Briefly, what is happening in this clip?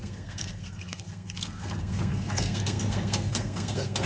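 Alexandrine parakeet biting and chewing its food: a scattered run of small sharp clicks and crunches from its beak, over a faint low hum.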